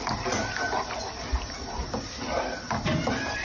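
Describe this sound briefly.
A wooden spoon stirs a thick cornmeal-and-butter mixture in a non-stick frying pan, making irregular scraping and stirring noises against the pan.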